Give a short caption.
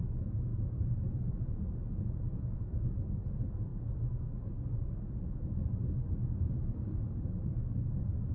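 Steady low rumble of tyres and engine heard from inside a car's cabin at highway speed.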